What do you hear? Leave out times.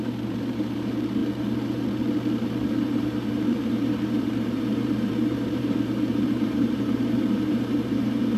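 Hamilton Beach 40880 stainless-steel electric kettle heating water.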